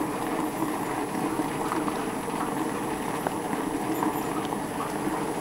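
Top-loading washing machine running, with a steady churning, bubbling wash of water in the tub around the agitator. A few faint clicks sound over it.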